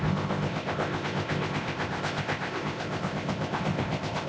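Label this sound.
steam locomotive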